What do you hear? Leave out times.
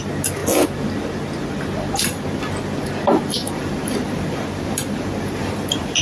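Eating sounds.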